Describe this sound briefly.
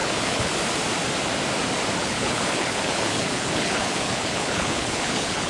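A tall waterfall of three tiers, about 125 m in all, pouring onto rocks: a steady, loud rush of falling water, bright and hissy, with no change in level.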